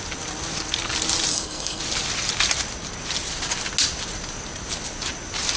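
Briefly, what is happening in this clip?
Dry twigs being snapped by hand for kindling: a string of sharp, irregularly spaced cracks with rustling of the twig pile between them.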